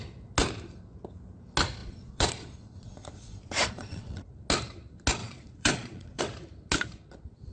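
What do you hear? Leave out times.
Steel club hammer striking a cold chisel to chip a hole through a concrete floor.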